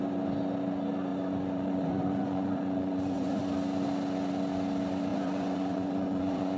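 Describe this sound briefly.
Steady drone of a motor running in a commercial kitchen, holding several pitches unchanged throughout. A few light knocks of a cleaver on a wooden chopping block come through it.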